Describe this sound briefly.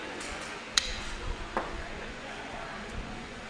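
Light rustling of stems and dried grasses as a large bouquet is handled.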